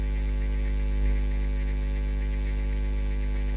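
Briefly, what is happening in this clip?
Steady electrical mains hum.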